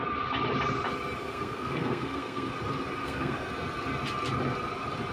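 Electric paper-cutting guillotine machine running with a steady hum and a constant high tone, with a few knocks as a stack of notebooks is slid and knocked into place on its steel bed, the loudest about half a second in.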